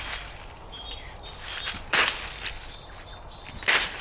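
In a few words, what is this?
blade chopping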